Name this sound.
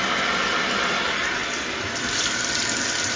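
water tap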